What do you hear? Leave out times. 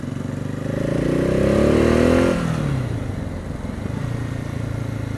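Husqvarna TR 650 Strada's single-cylinder engine running steadily while the motorcycle is ridden.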